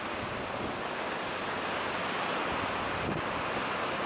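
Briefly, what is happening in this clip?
Steady wash of ocean surf with wind buffeting the microphone, and a few brief gusts.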